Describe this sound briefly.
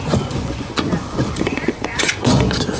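Hands working a braided stainless dishwasher supply line and its brass fitting under a dishwasher.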